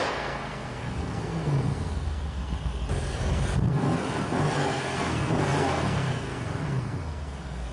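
Mercedes-Benz E63 S AMG's twin-turbo V8 being free-revved through its exhaust, engine speed rising and falling in a series of blips. It opens with one sharp bang that rings out.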